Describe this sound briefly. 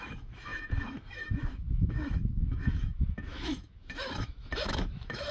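Hoof rasp filing a hoof wall.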